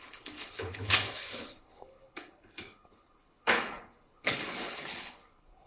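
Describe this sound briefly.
Handling noise: three bouts of rustling and scraping as things are moved about and handled.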